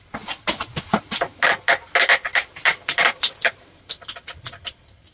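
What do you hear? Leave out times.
Hand work on a chrome steel handlebar and its brake lever clamp: irregular metal clicks, scrapes and rubbing.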